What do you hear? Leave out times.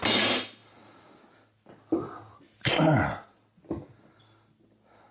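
Riding-mower tire's rubber bead being forced over its steel rim with a manual tire changer: about six loud knocks and squeaks, one of them a squeal that slides down in pitch.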